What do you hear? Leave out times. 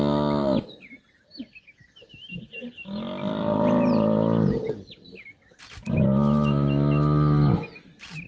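Cape buffalo bull bellowing in distress while lions pull it down.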